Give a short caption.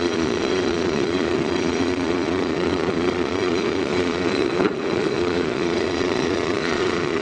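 Caterpillar 385B L hydraulic excavator's diesel engine running steadily as the machine works gravel.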